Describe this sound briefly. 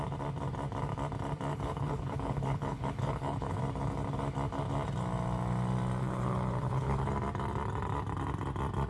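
Mazda RX3's rotary engine idling with a rapid, choppy, pulsing exhaust as the car crawls past.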